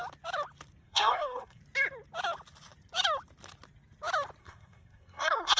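Grey francolin (teetar) calling: a run of loud notes, each sweeping down in pitch, repeated about every half second to a second, with a brief pause past the middle.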